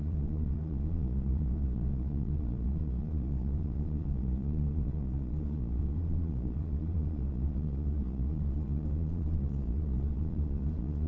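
Steady low cabin rumble inside a Boeing 737-300, from its CFM56-3 engines and the airflow, heard from a seat over the wing on final approach with the flaps extended.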